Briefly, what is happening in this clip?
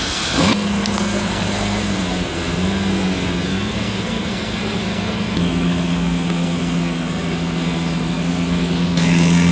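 Several sports-car engines running as cars pull away one after another.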